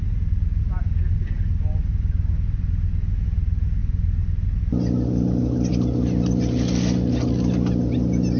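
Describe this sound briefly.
Narrowboat engine idling steadily.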